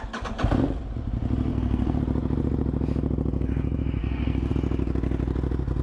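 Aprilia RS660's parallel-twin engine starting: a brief crank, it catches within a second with a quick rev, then settles into a steady idle through an aftermarket SC-Project exhaust.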